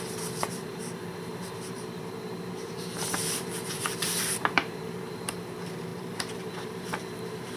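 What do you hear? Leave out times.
Objects being handled by hand: scattered knocks and clicks.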